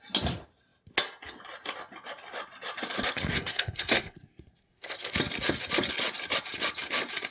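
Peeled raw cassava root being grated on a flat stainless-steel hand grater: quick rasping strokes, a few separate ones at first, then fast and continuous, with a brief pause a little past halfway.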